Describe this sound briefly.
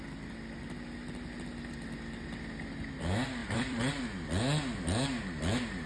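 A two-stroke chainsaw revving up and down repeatedly while cutting a tall poplar, dropping to a steady idle between cuts.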